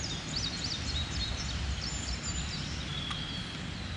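Outdoor creekside ambience: a small bird sings a quick run of repeated high chirps through the first couple of seconds, then gives one short whistle, over a steady low rumble.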